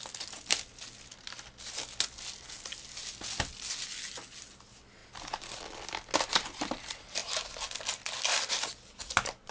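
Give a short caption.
Trading card box and pack wrappers being torn open and crinkled by hand, in irregular bursts of rustling with a few sharper snaps.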